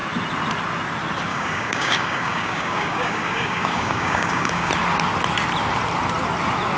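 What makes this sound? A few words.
catcher's mitt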